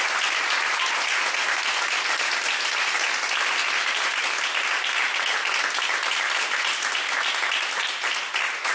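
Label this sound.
applause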